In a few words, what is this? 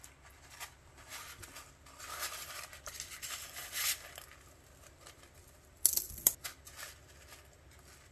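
crushed chips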